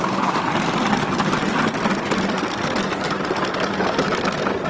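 An engine running steadily, a constant hum under a loud, even wash of outdoor noise.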